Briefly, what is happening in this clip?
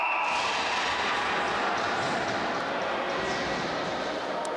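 Ice hockey play: players shouting and calling to each other, skates and sticks scraping on the ice, and repeated thuds and knocks from the puck and bodies hitting the boards.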